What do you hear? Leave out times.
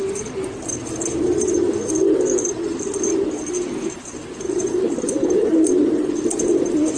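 A flock of Iranian fancy pigeons cooing, many low coos overlapping without a break and rising and falling in loudness.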